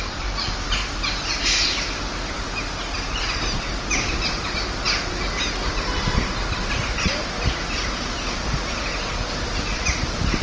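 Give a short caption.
Outdoor ambience: small birds chirping on and off over a steady low rumble.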